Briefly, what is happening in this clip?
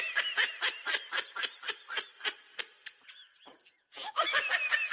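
Rapid, repeated laughter in three bursts, each a quick run of 'ha-ha' pulses.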